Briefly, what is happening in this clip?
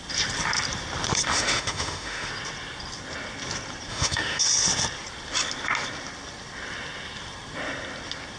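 Bouvier des Flandres dogs squealing and whining with excitement.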